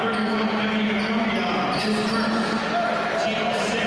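Basketball being dribbled on a hardwood gym floor during play, with voices of players and spectators around it.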